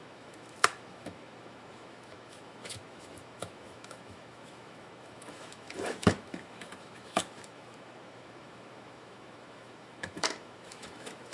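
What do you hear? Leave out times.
Scattered clicks, taps and scraping of plastic and metal as the Lenovo IdeaPad Flex 14 display is pried apart by hand and with a small blade, and the LCD panel is lifted from its frame.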